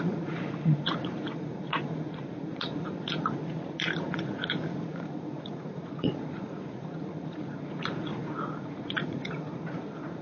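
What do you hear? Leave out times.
A person chewing and biting a chicken wing close to the microphone: quiet, scattered wet mouth clicks and smacks.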